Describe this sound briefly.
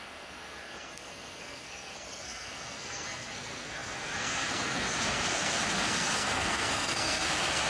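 Airliner engines passing close by.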